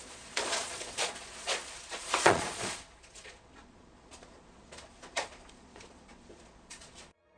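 Knocks, clicks and rustles of a black bin bag going into a plastic wheelie bin, with the loudest knock about two seconds in and a few lighter knocks afterwards.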